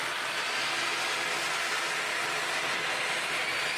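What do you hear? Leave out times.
ATR 72-500 turboprop engines.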